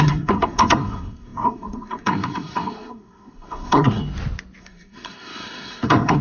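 Irregular metallic clicks and knocks of hands and a tool working on the gas line fitting at a furnace's gas valve, with two short quieter pauses around the middle.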